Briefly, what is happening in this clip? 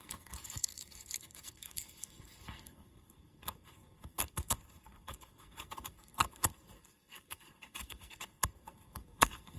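Small knife scraping and trimming the dirty stem of a freshly picked bolete mushroom, heard as a quiet run of irregular scratches and small clicks.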